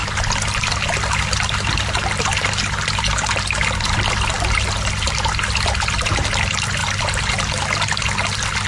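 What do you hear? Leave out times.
Water trickling steadily into a koi pond, over a low steady hum.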